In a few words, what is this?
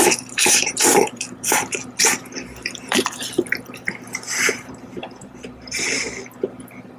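noodle slurping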